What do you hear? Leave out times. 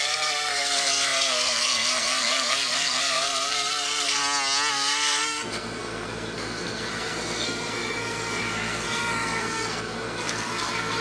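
Cordless Dremel 7700 rotary tool with a sanding drum, running and grinding old glue and excess midsole off a sneaker sole; its whine wavers in pitch as it is pressed against the work.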